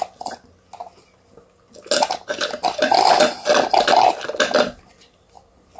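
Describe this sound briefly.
Two people slurping thick smoothies through straws, sucking up the last of the drink.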